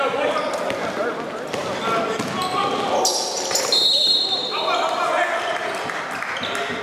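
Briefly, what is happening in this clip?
Indoor basketball game: a basketball bouncing on the hardwood court and players calling out, echoing in a large, mostly empty gym.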